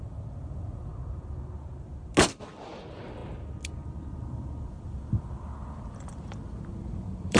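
Smith & Wesson revolver fired twice, single shots about five seconds apart, each a sharp crack with a short echo trailing off. A steady low rumble runs underneath.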